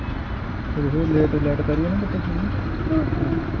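Steady low engine rumble, with a faint voice speaking in the background from about a second in.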